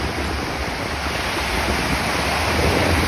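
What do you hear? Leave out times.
Gulf of Mexico surf breaking and washing up the beach in a steady rush, with wind buffeting the phone's microphone.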